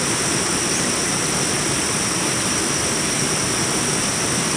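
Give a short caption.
Jungle ambience recording: steady high insect chirring over the even rush of small rapids.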